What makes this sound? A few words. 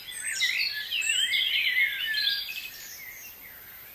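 bird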